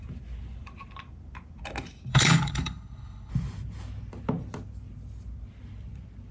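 Stainless-steel nail tools clinking and rattling in a plastic sterilizer tray, with a sharp clatter about two seconds in, then a few lighter single clicks as cuticle nippers are set down on a towel.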